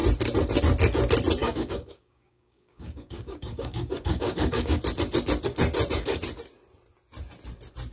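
Kitchen knife sawing rapidly back and forth through a whole fish's scaly skin on a plastic cutting board as the fish is scored: a fast, rasping scrape in three runs, with short pauses about one and a half and six and a half seconds in. The cook finds the knife is not cutting well.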